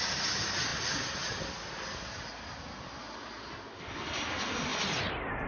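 Jet airliners passing low overhead: a steady, loud jet engine rush. It changes abruptly about four and again about five seconds in, as one flyover gives way to the next.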